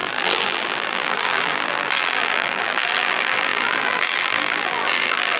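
Ice hockey play on the rink: skates scraping the ice, with sharp knocks and clacks of sticks on the puck and ice about once a second, over a background of voices in the arena.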